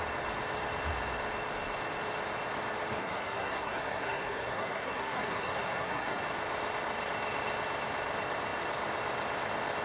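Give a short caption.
Heavy-haulage lorry's diesel engine idling steadily, with a steady high whine over it.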